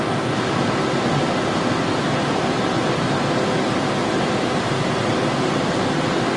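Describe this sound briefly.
Steady fan-like hiss and hum of room and equipment ventilation, even throughout.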